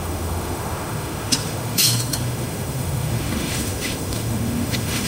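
Cutlery clinking against a plate over near silence: a small click a little before one and a half seconds in and a sharper, louder clink just after it, then faint scrapes and taps.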